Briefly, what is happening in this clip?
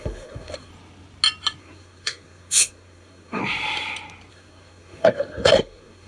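A metal bottle opener working the crown cap off a glass soda bottle.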